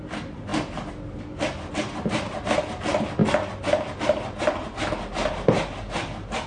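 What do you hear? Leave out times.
A vegetable held in a plastic hand guard pushed rapidly back and forth across a plastic mandoline slicer's blade, a scrape with each stroke.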